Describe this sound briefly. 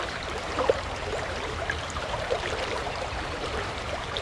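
Shallow stream water flowing and rippling steadily, with a couple of faint clicks.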